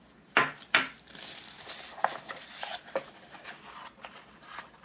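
Ceramic paint pans clacking as they are set down on a wooden table and knock against each other: two sharp clacks about half a second and a second in, then lighter knocks and soft handling of the paper-wrapped box.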